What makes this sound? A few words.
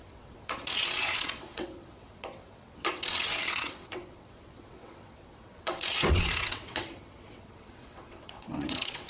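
ratchet wrench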